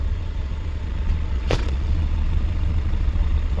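1969 Ford Capri 1600's four-cylinder engine ticking over, a steady low drone heard from inside the cabin. A single sharp click sounds a little before halfway through.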